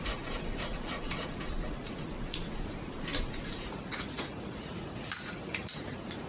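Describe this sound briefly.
Small steel mounting screws and a screwdriver handled against a small glass: faint clicks.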